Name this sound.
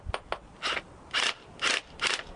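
impact wrench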